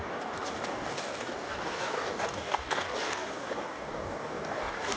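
River water rushing over stones, a steady noise, with a few short splashes as a hooked taimen thrashes at the surface.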